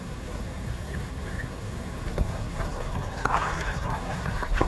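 Muffled low rumble of water heard through an underwater camera, then, from about halfway in, a steady low hum with scattered splashes and clicks as a hooked bass is netted beside the boat.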